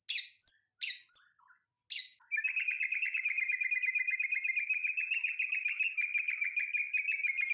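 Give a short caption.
Male white-rumped shama (murai batu) singing loudly: a run of sharp, down-slurred whistled notes.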